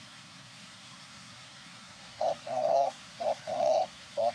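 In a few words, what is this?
dove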